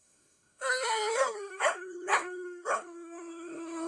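Border Collie puppy howling: after a short pause, one long drawn-out howl that starts about a second in and sags slightly in pitch, broken by four harsh rasping spurts about half a second apart. It has a grating rasp, like rusty nails in a blender.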